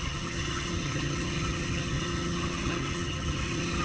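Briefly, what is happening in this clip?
Vehicle engine running steadily, its pitch shifting a little now and then.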